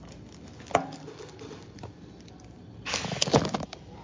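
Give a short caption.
Wire shopping cart being handled: scattered sharp clicks and knocks.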